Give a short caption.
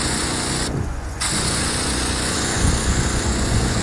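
Seaflow diaphragm water pump running on demand, humming under the hiss of a hose nozzle spraying hard at about 70 psi.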